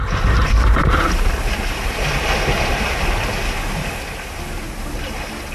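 Wind buffeting the microphone over the wash of the sea on an outrigger fishing boat. About half a second in there is a brief loud low rumble with a knock, and then a steady hiss of wind and water.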